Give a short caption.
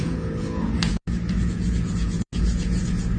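Pencil scratching on paper while colouring, over a steady low hum.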